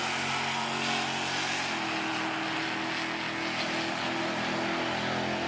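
Drag-strip cars running hard down the quarter mile, a loud steady engine note that changes pitch about one and a half seconds in.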